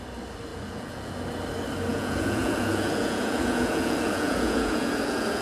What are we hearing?
Sound effects > Vehicles
tram rain 14
tram, rain, motor